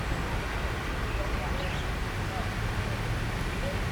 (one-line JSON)
{"title": "Chenggong Rd., Miaoli City - the train runs through", "date": "2017-03-22 16:53:00", "description": "The train runs through, Next to the tracks, Bird sound, Traffic sound\nZoom H2n MS+XY +Spatial audio", "latitude": "24.56", "longitude": "120.82", "altitude": "53", "timezone": "Asia/Taipei"}